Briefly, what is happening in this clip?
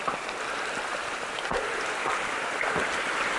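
Steady rushing of a mountain creek below a waterfall, slowly growing louder, with a few scattered footsteps on a rocky trail.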